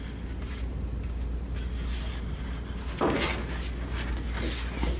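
Large sheets of original comic-art paper rustling and sliding as they are handled and turned, faint, with one sharper brush of paper about three seconds in. A low steady hum sits underneath.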